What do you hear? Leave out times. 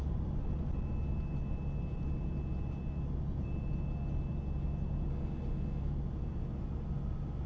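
Steady drone of a Freightliner truck's engine and tyres at highway speed, heard inside the cab, with even low tones and no change in pitch.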